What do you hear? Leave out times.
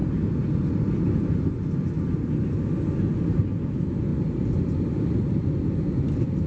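Airbus A321 cabin noise in flight after take-off: the jet engines and rushing airflow make a steady, low roar inside the cabin by the wing.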